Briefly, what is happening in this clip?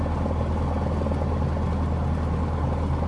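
Cessna 150H's four-cylinder Continental O-200 engine and propeller running with a steady low drone as the plane taxis, heard from inside the small cabin.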